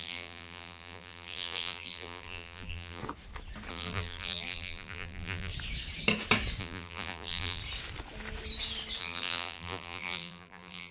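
Plastic parcel wrapping rustling and crinkling as it is pulled and torn open by hand, with scattered light knocks against the table and one sharper knock about six seconds in.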